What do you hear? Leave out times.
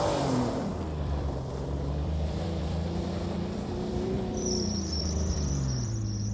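A Hyundai SUV's engine revving up and down over and over as it is driven hard through mud, wheels spinning.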